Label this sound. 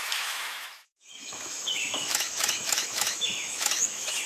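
birds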